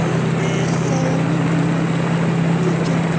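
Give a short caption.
Motorbike riding at a steady speed: a constant engine hum under a dense, even rush of wind and road noise.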